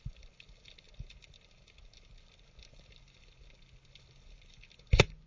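Pneumatic speargun (Salvimar Predathor Vuoto 130) firing underwater: one short, sharp crack about five seconds in, by far the loudest thing heard. Before it there is only a faint underwater background of small crackling ticks and a low hum.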